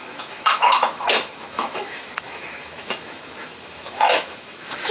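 Plastic toy tea-set pieces clacking and knocking together on a table: a string of separate light knocks, roughly one every half-second to second.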